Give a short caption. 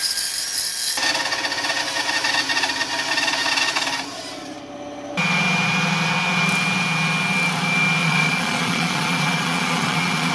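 Bandsaw running and cutting through hard maple, in several edited passes.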